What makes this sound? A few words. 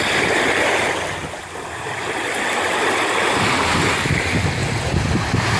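waves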